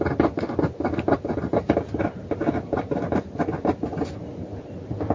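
Ballpoint pen writing on paper: a quick run of short scratchy strokes and taps, thinning out briefly about four seconds in.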